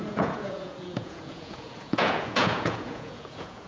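Plastic air filter housing lid being fitted and pressed down by hand: a few sharp plastic knocks and clicks, then a longer rattling scrape with several knocks about two seconds in as the lid seats.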